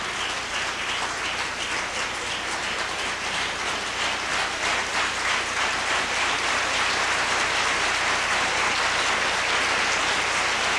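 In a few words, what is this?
audience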